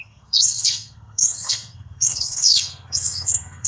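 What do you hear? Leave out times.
Infant macaque screaming and squeaking over and over in high, shrill calls.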